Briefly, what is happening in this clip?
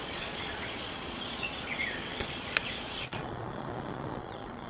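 Steady high-pitched insect trilling, with many short bird chirps and calls scattered over it.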